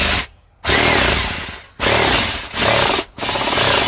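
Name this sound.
jigsaw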